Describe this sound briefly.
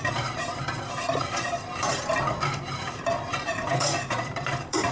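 Wire whisk stirring melting butter in a stainless steel saucepan, its wires clinking and scraping against the pan in irregular strokes.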